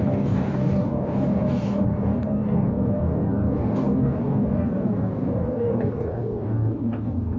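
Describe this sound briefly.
Hotel delivery robot driving along a carpeted corridor: a steady motor hum.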